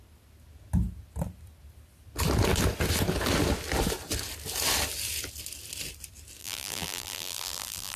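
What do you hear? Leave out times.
Fireworks packaging rustling and crinkling in two long stretches, with a short dull knock just before each.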